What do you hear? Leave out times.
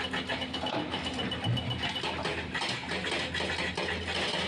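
Komatsu PC210 hydraulic excavator's diesel engine running steadily under load as it digs and loads rock, with a fast, even engine beat throughout.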